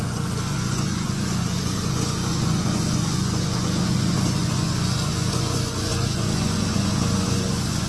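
Loncin 15 hp gasoline engine of a tracked remote-control slope mower running steadily while mowing tall grass and reeds.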